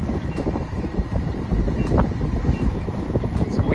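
Wind buffeting the microphone aboard a sailing catamaran making way through choppy water: a steady, rough low rushing noise.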